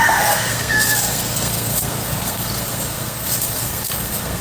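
A rooster's crow trailing off and falling in pitch in the first half second. After it comes a low steady outdoor rumble with a few faint short chirps and light clicks.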